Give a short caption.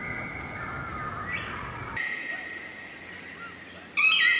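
Nature ambience that changes in several stretches.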